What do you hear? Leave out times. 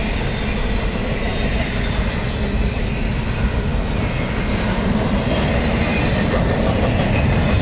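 Double-stack intermodal freight train's loaded well cars passing at speed, a steady noise of steel wheels running on the rails.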